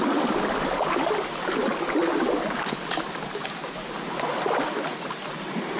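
Shallow trout stream running and gurgling, with light irregular splashes.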